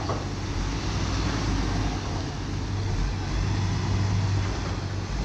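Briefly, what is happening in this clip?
Shantui DH bulldozer's diesel engine running steadily under work.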